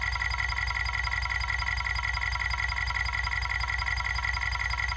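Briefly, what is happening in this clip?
Kalok KL-320 MFM hard drive running under a surface scan.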